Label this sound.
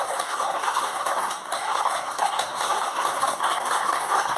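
water splashing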